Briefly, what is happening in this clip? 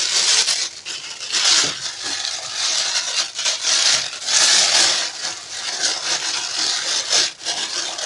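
Clear plastic oven-roasting bag crinkling and rustling as a raw stuffed chicken is slid into it and the bag is smoothed down over the bird.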